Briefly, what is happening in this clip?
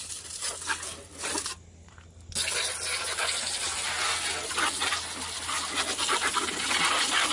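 Water spraying from a hand-held hose nozzle, a steady hiss as it rinses a car's engine bay and front end.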